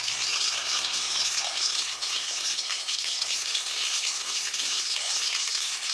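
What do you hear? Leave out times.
Hilsa fish and eggplant pieces sizzling and crackling as they deep-fry in hot oil in an iron karahi.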